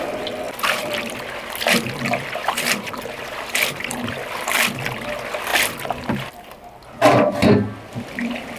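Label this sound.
tap water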